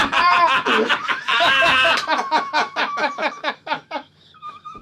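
Several men laughing hard together in rapid bursts, the laughter tapering off about four seconds in, with a faint, thin high note near the end.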